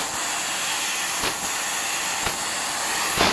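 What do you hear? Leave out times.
Fiber laser cutting machine cutting sheet metal.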